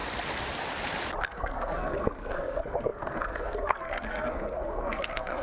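Fast-flowing water in a shallow fish pass stream, heard as an even rush, then about a second and a half in a sudden change to the muffled underwater sound of the same stream: gurgling with many small clicks and ticks.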